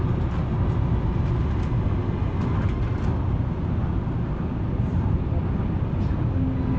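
Yui Rail monorail car running along its elevated track, heard from inside the cabin: a steady low rumble and hum. A steady pitched tone joins about six seconds in.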